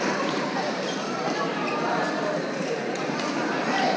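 Busy badminton hall ambience: many voices talking at once, with sharp clicks of shuttlecocks being struck on nearby courts, the clearest about three and a half seconds in.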